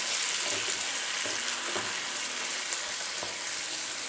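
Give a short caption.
Chicken pieces sizzling in oil in a non-stick pan as a spatula stirs them. A steady frying hiss runs throughout.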